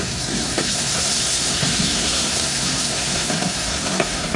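Breaded fish fillets sizzling and bubbling in hot oil as the wire fry basket is lowered into a deep aluminum fryer pot. The hiss swells about a second in and then holds steady.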